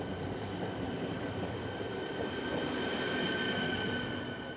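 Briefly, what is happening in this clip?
A ČD electric multiple unit pulls away.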